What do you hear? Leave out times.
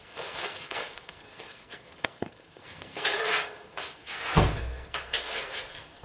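A glass shower enclosure door being handled.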